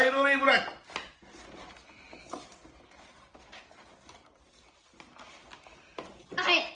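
Short bursts of voices, a child's among them, about half a second in and again near the end, with faint handling noises of cardboard toy packaging in the quiet stretch between.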